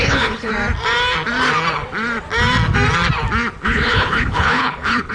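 A flock of geese honking with ducks among them: short, arched calls repeating about three or four times a second, overlapping, without a break.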